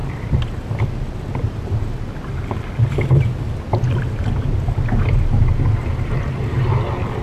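Water lapping and sloshing against the hull of a Wilderness Systems Ride 135 kayak moving through a shallow creek: a steady, uneven low rumble with scattered light ticks and clicks, and a sharper knock a little over three seconds in and another near four seconds.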